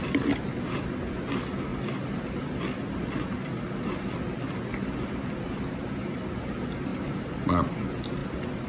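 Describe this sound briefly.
A man chewing a mouthful of Pringles potato crisps with his mouth closed.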